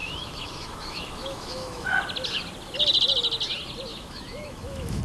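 Several wild birds calling and singing: short rising chirps and twitters, a fast high trill about two and a half seconds in, and a run of short low hooting notes through the middle, over a steady low rumble.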